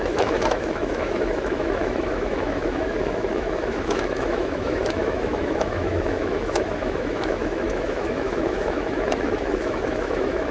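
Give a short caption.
Steady hum inside a car cabin.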